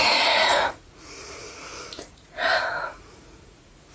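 A woman's breathy exhale lasting under a second, then a fainter short breath about two and a half seconds later. It is her reaction to the very strong perfume she has just sniffed.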